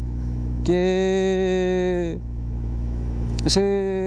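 Suzuki Hayabusa second-generation inline-four with a Yoshimura R-77 exhaust, running steadily at low speed as a low hum, with no revving. Over it a man's voice draws out a hesitant "kai…", which is the loudest sound, and then starts another word near the end.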